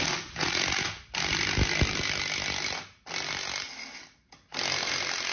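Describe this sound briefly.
Cordless impact driver running in a series of bursts, turning the forcing screw of a jaw puller to draw a stuck hub off a fan sheave.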